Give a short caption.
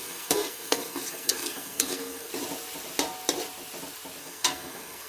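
Ground spice paste sizzling in hot oil in a metal wok, stirred with a metal spatula.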